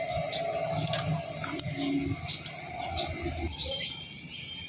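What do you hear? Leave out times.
Small birds chirping over and over.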